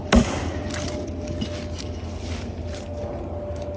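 An axe chopping once into a log: a single sharp strike about a third of a second in, followed by faint scattered clicks.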